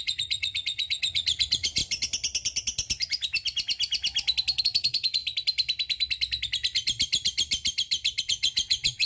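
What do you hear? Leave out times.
Lovebird singing its long 'ngekek' chatter: a rapid, unbroken stream of high-pitched trilling chirps.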